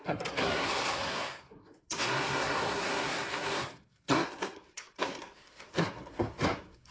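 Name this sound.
power tool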